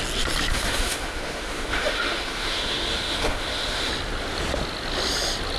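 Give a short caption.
Steady noise of a shallow, rocky river, with a few sharp knocks from handling the fly rod and reel close to the microphone.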